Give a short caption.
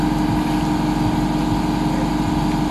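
A steady mechanical hum with several level tones that does not change, and a few faint, sparse clicks over it.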